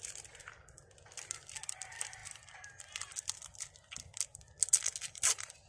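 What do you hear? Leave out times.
Irregular crinkling and crackling with sharp clicks, as of something being handled or rustled, over a low steady rumble.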